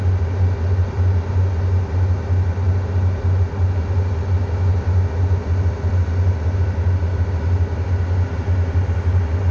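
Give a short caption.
Idling diesel train engine at a standstill: a steady low drone with a constant tone above it, unchanging.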